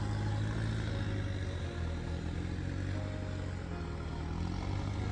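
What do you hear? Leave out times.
Lifted pickup truck's engine running under load in deep soft sand, revving up and down several times as the truck is worked free with a man pushing at its front.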